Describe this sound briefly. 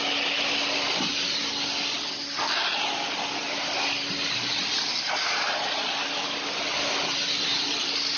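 Carpet-cleaning extraction wand working over wet carpet.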